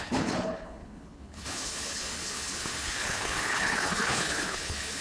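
A very sharp Japanese chef's knife (Sakai Takayuki Aogami Super gyuto) slicing through a sheet of corrosion-inhibitor wrapping paper in one long, steady hissing cut, starting about one and a half seconds in. The cut is a test of the blade's out-of-the-box sharpness.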